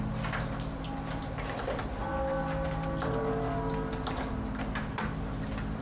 Berlin Bürknerstr., backyard window - church bells, melting snow
sunday morning church bells, drip drop of melting snow. for whatever reason, the bells are way louder and closer than usual. (Sony PCM D50 XY)